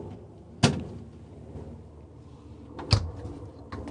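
Small built-in RV refrigerator doors: a sharp click about a second in as the freezer compartment door snaps shut, then a thud and latch click near the end as the main door is pushed closed.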